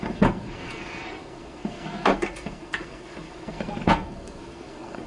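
Ladle knocking and scraping against a sauce pot as meat sauce is scooped out and spooned on: three sharp clacks about two seconds apart, with lighter clicks between, over a faint steady hum.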